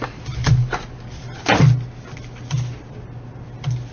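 Foil trading-card packs rustling and crinkling as they are lifted out of the box and handled, with one louder knock a little under two seconds in. A steady low hum runs underneath.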